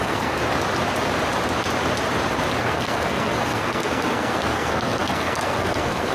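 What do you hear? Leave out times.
Heavy rain falling steadily, with many distinct drop ticks over the hiss.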